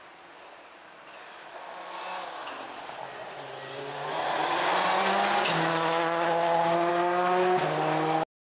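Rally car engine growing louder as it approaches at speed on a gravel stage. It is revved hard and the pitch steps with gear changes, then the sound cuts off abruptly near the end.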